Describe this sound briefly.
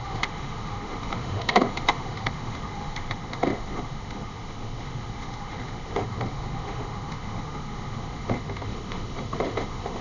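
Scooter rolling along a rough paved trail: a steady whine over a low rumble of the small wheels, with scattered knocks as the wheels hit root heaves and frost heaves in the pavement.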